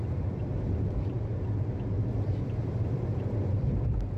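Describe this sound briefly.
Steady road noise inside a car cabin at highway speed on a wet road: tyre and engine rumble with the hiss of spray, and a few faint ticks scattered through it.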